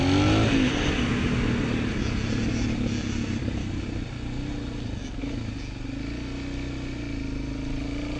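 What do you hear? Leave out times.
Suzuki DR-Z400SM's single-cylinder four-stroke engine running under changing throttle through tight corners, revs rising and falling.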